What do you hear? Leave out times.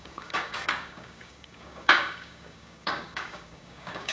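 A run of sharp knocks and clatters from a worker handling foam blocks on an aluminium stepladder while fitting them into a ceiling bulkhead opening.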